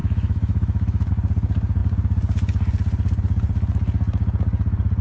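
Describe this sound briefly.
Small engine running steadily at an even speed: a low, rapid, even throb that never changes.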